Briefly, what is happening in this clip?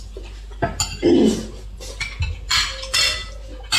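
Spoons and forks clinking and scraping against plates while people eat: a handful of sharp clinks.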